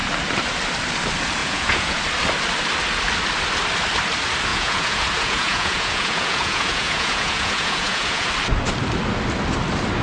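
Steady rush of flowing water from a stream, an even hiss with no break, changing character slightly near the end.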